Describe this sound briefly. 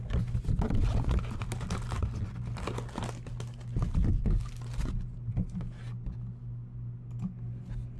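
Trading card hobby box being opened by hand: cardboard and wrapping tearing, foil packs crinkling, and knocks as packs are pulled out and set down, coming in irregular clusters. A steady low hum runs underneath.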